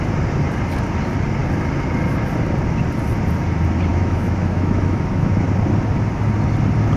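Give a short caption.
Medical helicopter coming in to land a little way off.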